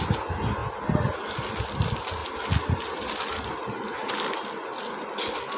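Handling noise as a striped cotton khes is moved and unfolded close to the phone: cloth rustling and crackling, with irregular low thumps on the microphone in the first three seconds, over a steady background noise.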